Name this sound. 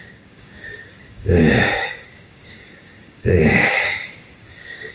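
breathing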